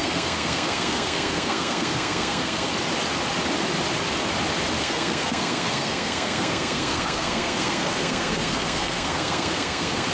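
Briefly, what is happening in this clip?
River Conwy rapids: water rushing over and between rocks in a gorge, a steady, even rushing noise with no breaks.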